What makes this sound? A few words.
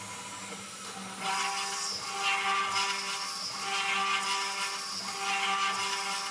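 CNC router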